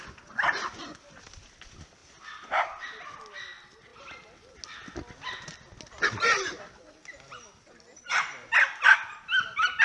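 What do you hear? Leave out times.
A small dog barking repeatedly. Single barks come at uneven intervals.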